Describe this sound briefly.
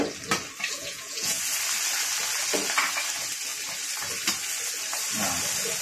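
Ingredients sizzling in hot oil in a steel wok, with crackles and the scrape of a metal spatula.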